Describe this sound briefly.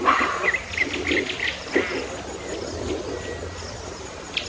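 Birds chirping and calling.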